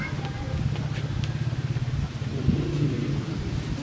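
A small engine running steadily in the background, with a fast, even pulse, under a few faint words of speech.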